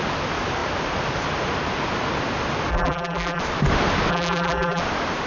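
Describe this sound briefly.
Steady rushing of waterfall water.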